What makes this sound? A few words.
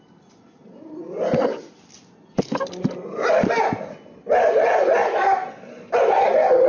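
dog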